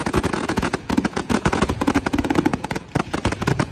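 Fireworks display firing a dense barrage: shells launching and bursting in rapid, overlapping bangs and crackles, many per second, easing off briefly about three seconds in.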